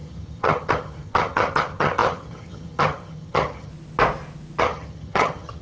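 Chalk tapping and scratching on a blackboard as a matrix is written: about a dozen short, sharp taps at uneven intervals.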